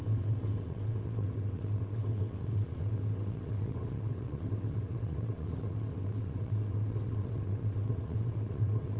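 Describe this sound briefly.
A 2010 NABI 40-SFW transit bus heard from inside the cabin while under way. Its Cummins ISL9 diesel engine runs with a steady low rumble.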